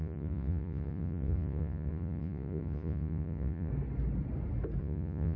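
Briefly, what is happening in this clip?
MBTA Red Line subway car running at speed through a tunnel, heard from inside the car: a loud, steady rumble of wheels on rail.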